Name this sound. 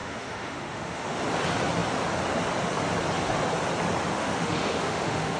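river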